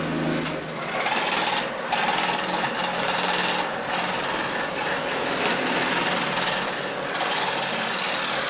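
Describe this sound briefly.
Traditional overhead-arm jigsaw with its blade going up and down fast through a plywood board, a steady rapid chattering saw noise as a fretwork pattern is cut.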